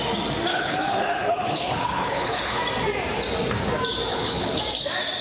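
Basketball game sounds in a large, echoing gym: a basketball bouncing on the hardwood floor amid indistinct shouting voices of players and spectators.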